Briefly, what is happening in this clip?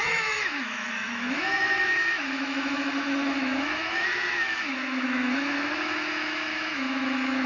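Seven-inch FPV quadcopter's brushless motors and propellers whining.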